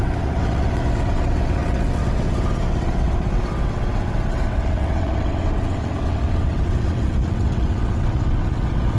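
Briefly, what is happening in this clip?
The cable puller's 35 hp Yanmar diesel engine idling steadily.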